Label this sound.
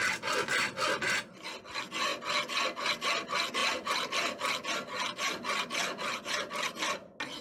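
metal file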